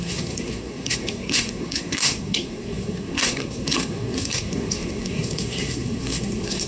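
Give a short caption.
Brown paper wrapping being cut and torn off a new motorcycle exhaust pipe.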